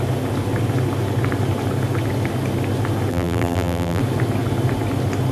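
Semolina-and-flour dough discs deep-frying in hot oil in a pan: steady sizzling and bubbling with many small scattered crackles, over a steady low hum.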